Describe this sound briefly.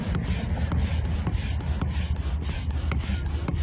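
Hand-operated stand-up barrel pump inflating an inflatable paddleboard.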